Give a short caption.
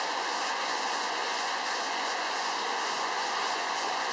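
Severe hailstorm: hailstones and rain pelting down on the ground and yard in a steady, dense rush of noise that does not let up.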